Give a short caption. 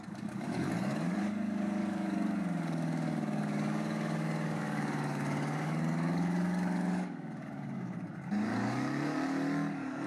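Heavy diesel log truck engine revving as the loaded truck pulls away, its pitch rising and falling over and over.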